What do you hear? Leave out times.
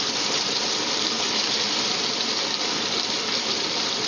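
Vegetable skewers and a flat slab frying in hot oil in a black frying pan, sizzling steadily with a fine crackle.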